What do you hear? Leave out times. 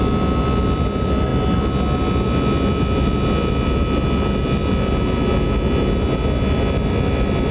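Airbus A320's twin turbofan engines heard from inside the cabin on the takeoff roll.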